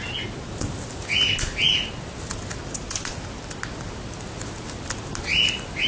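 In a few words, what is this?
cockatiel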